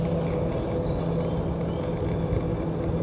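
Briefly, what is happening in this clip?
Small songbirds chirping in short phrases that fall in pitch, with a steady low hum underneath.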